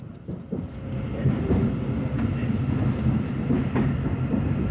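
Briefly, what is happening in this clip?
Running noise inside a Thameslink Class 700 electric train.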